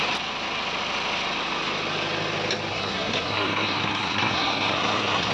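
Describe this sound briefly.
JCB 3DX backhoe loader's diesel engine idling steadily. The sound changes abruptly several times, getting louder and quieter in steps.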